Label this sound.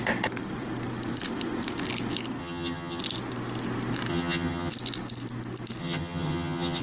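eggshell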